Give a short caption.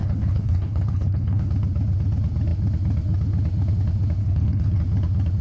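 Motorcycle engine running at low speed, a steady rapid low pulse.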